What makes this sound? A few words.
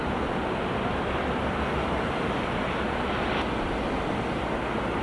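wind and sea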